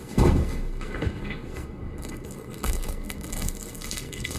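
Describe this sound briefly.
Football trading card packs being torn open, their wrappers crinkling, with irregular light snaps and rustles as the cards are handled.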